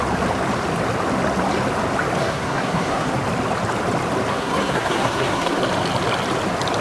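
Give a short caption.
Shallow rocky stream running steadily over stones.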